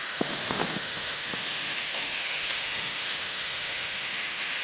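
Raw hamburger patties of ground beef sizzling on a hot nonstick griddle pan: a steady, quiet hiss with a few faint crackles in the first second.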